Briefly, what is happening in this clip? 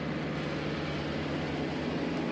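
Kubota L4060 tractor's diesel engine running steadily under load, driving a mower through tall grass, with the rush of the cutting blades over the engine drone.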